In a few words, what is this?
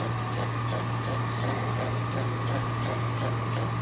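knife chopping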